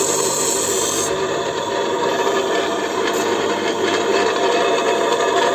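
Bench grinder running, with a high-speed-steel lathe tool bit ground against the spinning wheel. The hiss of the grinding stops sharply about a second in as the bit is taken off, and the grinder's motor and wheel keep running steadily.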